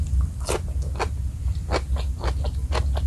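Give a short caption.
Close-miked eating: dense crunching, biting and chewing of crispy food eaten by hand, such as fried rice, a krupuk cracker and a cucumber slice, with many sharp crunches. A steady low hum sits underneath.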